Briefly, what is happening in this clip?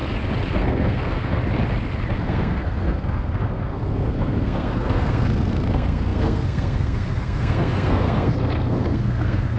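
Motorcycle riding along with its engine running under heavy wind buffeting on the microphone.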